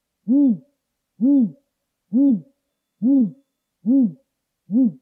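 Great grey owl (Strix nebulosa) singing: a series of seven deep hoots, each rising and then falling in pitch, about one a second, coming slightly faster toward the end.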